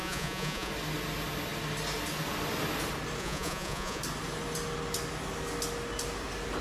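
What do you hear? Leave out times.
Steady machinery hum of a garment-finishing floor, from pressing machines, vacuum ironing tables and ventilation, with a low drone throughout.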